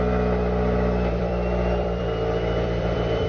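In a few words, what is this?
car engine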